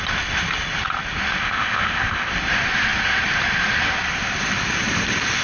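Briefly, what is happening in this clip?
Motorcycle running at highway speed, with wind rushing over the action camera's microphone.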